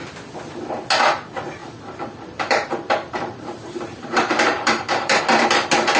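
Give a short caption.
Light clicks and knocks of a homemade knob, an M6 long nut set in hot glue inside a plastic bottle cap, being fitted and screwed onto its bolt: a few separate clicks.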